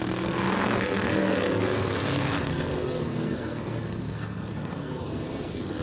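A pack of short-track stock cars racing past, their engines running together in a dense drone that swells louder about a half to two and a half seconds in as the cars come closest, then settles.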